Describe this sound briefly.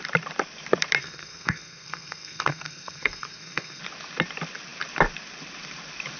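Rain falling on wet paving, with many irregular sharp taps of drops striking close by.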